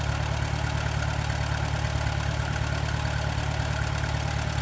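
IH 350 Utility tractor's gasoline engine idling steadily with an even low pulse, with a faint steady high tone over it.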